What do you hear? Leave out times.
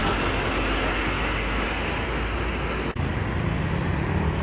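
City road traffic, with a bus and cars passing close by: a steady rumble of engines and tyres.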